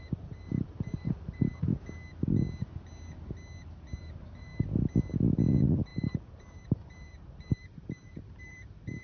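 A Toyota car's cabin warning chime beeping steadily, about two beeps a second, as it does while a door stands open. Soft rustles and knocks of handling come and go, with a longer rustle about five seconds in.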